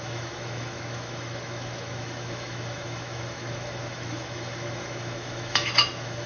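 A metal spoon clinks twice in quick succession against the bowl of chilli-butter paste, about five and a half seconds in, over a steady low background hum.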